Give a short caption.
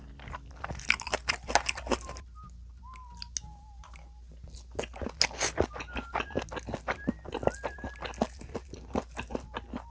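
Close-miked chewing and crunching of a mouthful of mixed lunchbox rice with stir-fried anchovies, kimchi, beans and egg, with light clicks of a wooden spoon in the metal tin.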